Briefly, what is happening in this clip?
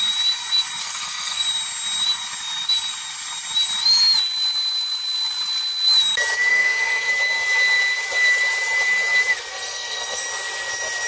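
Trim router serving as the spindle of a CNC router, running with a steady high-pitched whine over a hiss.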